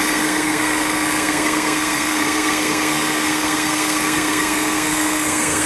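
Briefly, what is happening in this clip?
Hot air rework station blowing steadily with a constant hum, used to desolder MOSFETs and other small parts from a laptop motherboard.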